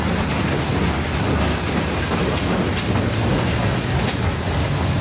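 Kiddie caterpillar roller coaster car running steadily along its steel track, a continuous rumble with a few faint ticks.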